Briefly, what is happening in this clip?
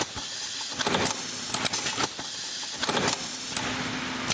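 Automatic pre-insulated tubular terminal crimping machine cycling over and over as wires are fed in one at a time.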